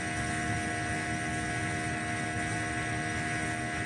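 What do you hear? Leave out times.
Steady electrical hum made of several constant tones over a low background haze, with no other events.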